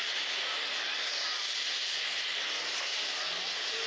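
Steam hissing steadily from the ČSD class 354.1 steam tank locomotive 354.1217, a rushing hiss that swells about halfway through.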